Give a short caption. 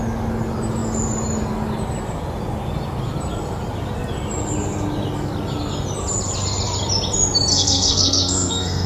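Birds chirping: many short high calls throughout.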